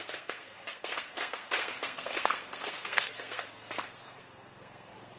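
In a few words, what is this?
firecracker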